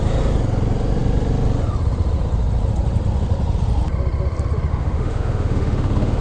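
Yezdi Scrambler's single-cylinder engine running steadily at low speed, a continuous low rumble.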